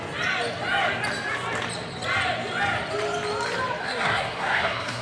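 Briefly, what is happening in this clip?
Basketball game in a gym.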